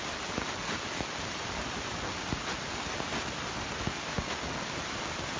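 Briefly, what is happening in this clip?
Loud, steady crackling noise of a monster truck's engine running in an arena, with no clear engine pitch.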